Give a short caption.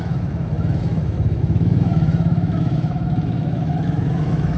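Busy market-street traffic: motorcycle rickshaw and motorbike engines running steadily, with occasional horn toots.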